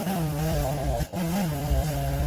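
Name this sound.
chainsaw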